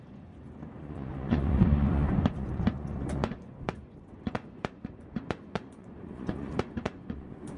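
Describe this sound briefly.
Aerial fireworks shells bursting.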